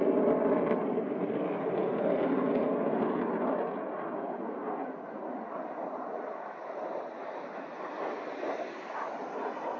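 Military jet's engine noise passing overhead: a loud, rushing noise that is strongest in the first four seconds and then eases off somewhat.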